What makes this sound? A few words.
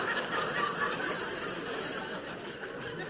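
audience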